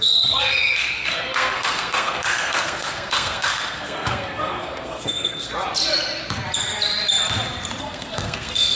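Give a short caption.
Basketball game on a hardwood gym floor: the ball bouncing in sharp knocks, sneakers squeaking, and spectators and players talking and shouting, all echoing in the hall.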